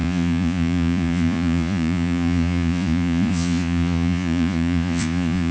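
Steady low cabin rumble of a Boeing 777-300ER taxiing on the ground after landing, with a short click about five seconds in.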